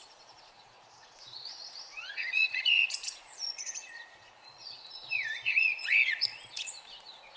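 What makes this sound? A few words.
songbird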